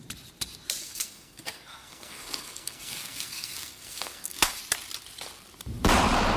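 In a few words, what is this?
sound effects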